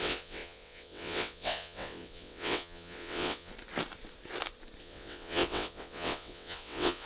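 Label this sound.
ice eating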